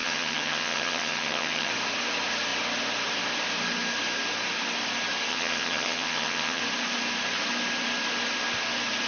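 Engine running steadily: an even, unbroken drone with a constant hum, no rise or fall in pitch.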